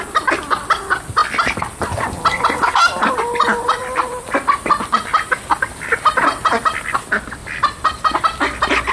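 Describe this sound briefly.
Indian Runner and mallard-type ducks feeding on scattered grain: a rapid, continuous chatter of short low calls mixed with quick pecking ticks.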